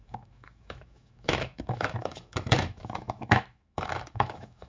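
Clear acrylic stamp blocks and ink pads being handled and set down: an irregular run of short clacks and rustles, busiest in the second half.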